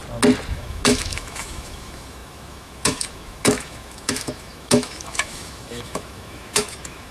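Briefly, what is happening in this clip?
Wood being worked with hand tools.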